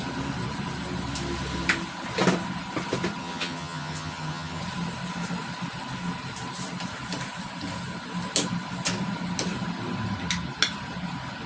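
A wooden spatula stirring and scooping saucy chicken feet in an aluminium wok, with several sharp knocks of the spatula on the pan and bowl, loudest about two and a half seconds in and again about eight and a half to ten and a half seconds in. A steady hum runs underneath.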